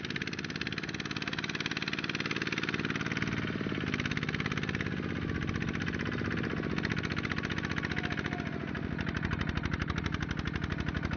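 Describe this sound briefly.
Single-cylinder diesel engine of a Kubota walk-behind tractor running under load as it pulls a trailer of rice sacks, a rapid steady chugging.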